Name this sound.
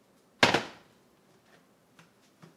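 slow cooker crock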